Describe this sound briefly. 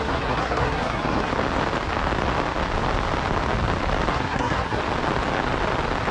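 Heavy rain falling steadily, a dense, even hiss of downpour that does not let up.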